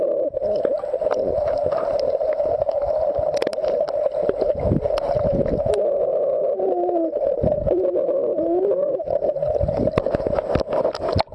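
Muffled underwater sound of a swimming pool heard through a submerged camera: a steady drone with low rushing and sloshing of water that swells and dips as swimmers move around it, plus scattered sharp clicks.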